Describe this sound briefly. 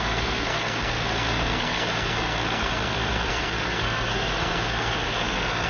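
Ford 7710 tractor's diesel engine running steadily while it pulls a loaded grain trailer.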